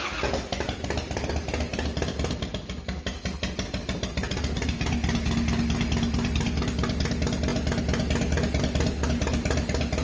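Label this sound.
motorcycle engine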